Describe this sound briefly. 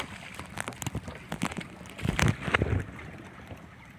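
Water sloshing and slapping against the hull of a small outrigger fishing boat at sea, with scattered short knocks and clicks.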